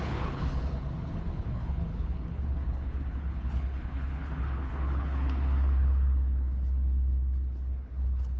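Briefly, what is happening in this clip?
Road traffic on a wet street.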